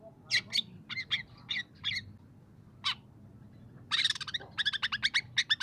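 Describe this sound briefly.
Young long-tailed shrike singing: bursts of short, sharp, high chattering notes.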